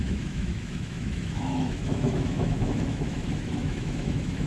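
Torrential rain pouring down, with thunder rumbling underneath.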